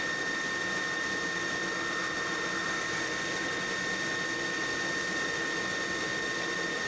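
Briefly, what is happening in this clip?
Fryer ET-21 CNC lathe machining a metal part with its live-tooling turret: steady machine and cutting noise under a constant high whine.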